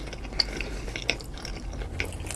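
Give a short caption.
A man chewing mouthfuls of meatball spaghetti, with wet mouth and chewing noises and small clicks.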